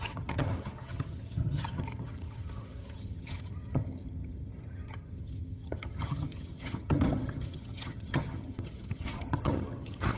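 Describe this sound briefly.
Homemade play dough being kneaded by a gloved hand in a plastic bowl: irregular soft thuds and squishes as the dough is pressed and pushed against the bowl.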